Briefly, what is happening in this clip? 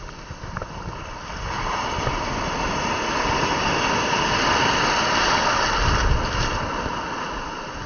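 Ocean surf breaking and washing up the beach, with wind buffeting the microphone in gusts.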